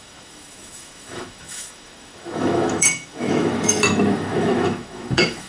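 Metal spoon scraping and clinking in a ceramic bowl of porridge, with a sharp ringing clink about two and a half seconds in and more clinks toward the end.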